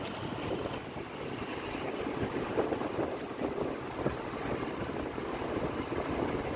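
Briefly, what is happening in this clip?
Road traffic noise heard while riding along a busy road.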